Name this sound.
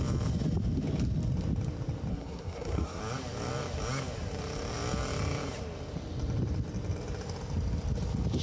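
chainsaw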